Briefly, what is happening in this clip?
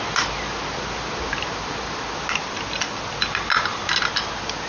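Irregular metallic clicks and taps as a silver pair-cased pocket watch is handled, its hinged case and metal surfaces knocking under the fingers.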